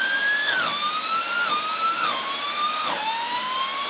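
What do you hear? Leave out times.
Compressed air blasting a wheel bearing cleaned with mineral spirits.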